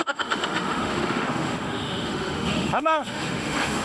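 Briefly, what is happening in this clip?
Street traffic noise from motorbikes and other vehicles on a busy road.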